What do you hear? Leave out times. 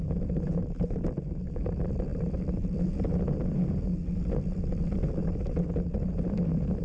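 Wind buffeting the microphone of a GoPro on a moving mountain bike.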